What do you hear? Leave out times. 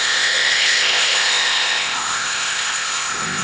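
Corded reciprocating saw cutting through a car's exhaust pipes ahead of the mufflers for a muffler delete, running at a steady speed.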